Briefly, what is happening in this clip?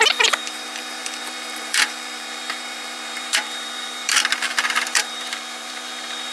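Scattered clicks and light taps of wire and plastic as control wiring is fitted into the screw terminals of DIN-rail breakers and contactors, with a few sharper clicks standing out among many smaller ticks.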